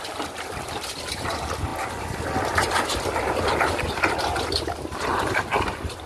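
Water sloshing and lapping against a dock as a radio-controlled tugboat pulls alongside, with wind buffeting the microphone. The splashing swells through the middle.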